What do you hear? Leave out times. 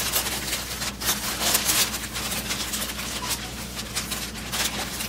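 Baking paper rustling and crinkling in short irregular bursts as it is lifted and rolled around a cream-filled meringue sheet, over a steady low hum.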